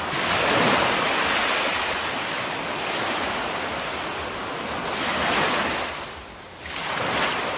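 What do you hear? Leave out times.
Ocean surf.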